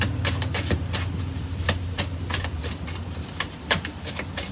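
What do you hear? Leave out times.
A tarot deck being shuffled and handled.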